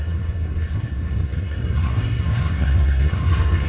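BNSF GE ES44AC diesel freight locomotive approaching, a steady low rumble slowly growing louder.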